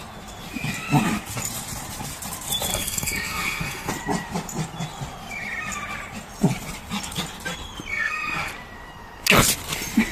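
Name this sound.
dog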